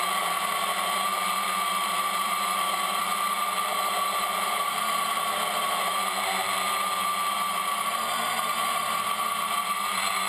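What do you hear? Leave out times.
The brushless motors and propellers of a MultiWii multirotor, heard from a camera on its frame, make a loud steady whine as it hovers. The pitch wavers slightly as the motors adjust.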